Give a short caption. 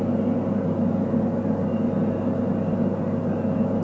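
Steady low hum of a small electric motor running.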